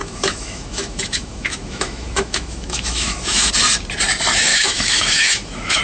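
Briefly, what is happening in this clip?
Fingers pressing and sliding along thin laser-cut wooden sides of a model wagon shell, with faint scattered clicks and rubbing.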